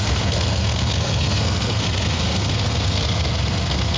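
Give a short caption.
Drag-racing Camaro's engine revving hard.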